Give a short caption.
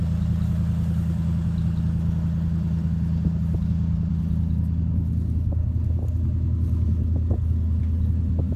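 1968 Chevrolet C60 grain truck's engine running steadily.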